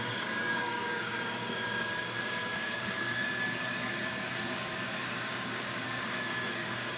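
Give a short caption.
Electric meat grinder running steadily as goose meat is fed through it: a constant motor whine made of several steady tones.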